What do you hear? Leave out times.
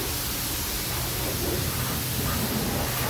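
Steady hiss of a self-service car wash bay's spray equipment.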